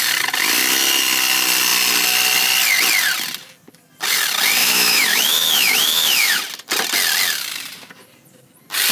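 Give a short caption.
Maktec electric jigsaw cutting a meranti board.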